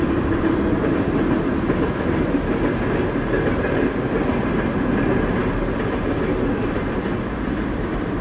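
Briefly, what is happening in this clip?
A steady, continuous rumbling noise with a fine rattling texture, as of heavy running machinery, holding at an even level throughout.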